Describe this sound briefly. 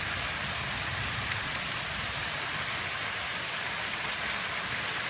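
Steady rain falling during a thunderstorm.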